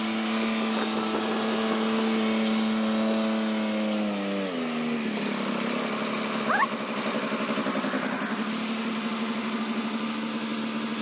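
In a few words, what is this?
tractor engine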